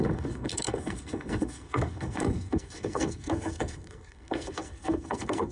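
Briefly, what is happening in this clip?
Socket wrench working loose a 16 mm seat-belt upper anchor bolt: a run of irregular metallic clicks and knocks.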